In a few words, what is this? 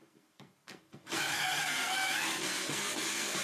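cordless screwdriver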